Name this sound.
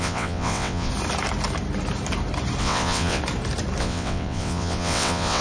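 paper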